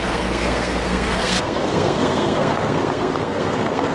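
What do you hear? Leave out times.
A crowd of onlookers talking and calling out over a steady low hum of street and engine noise.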